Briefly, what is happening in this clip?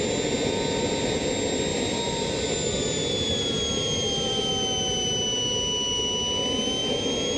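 King Tech K-80 model turbojet engine running with a high turbine whine over a steady rushing exhaust.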